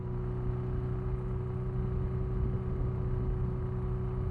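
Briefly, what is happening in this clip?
1975 Honda CB550F's inline-four engine running under way at a steady cruise, with wind rush underneath.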